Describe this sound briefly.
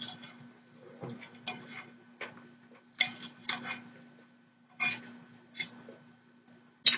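Metal fork scraping and clinking against a ceramic plate in irregular clusters of short, sharp clicks as the last scraps of food are gathered up.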